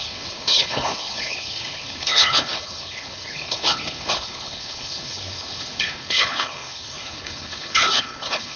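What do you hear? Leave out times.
Thick egusi vegetable soup sizzling in a metal pot while a spatula stirs it, scraping against the pot in repeated strokes.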